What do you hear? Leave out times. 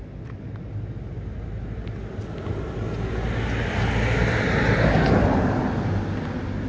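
A car passes on the road.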